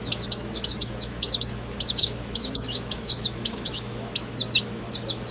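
Week-old chicks peeping: a continuous run of short, high chirps, several a second, thinning a little near the end.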